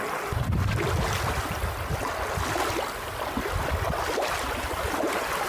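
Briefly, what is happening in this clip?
Small waves lapping and washing onto a sandy, pebbly shore: a steady wash of water with irregular small splashes.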